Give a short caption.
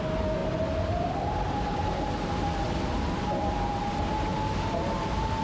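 Steady rushing noise of a log flume ride in its dark interior, with long pitched tones that waver in pitch.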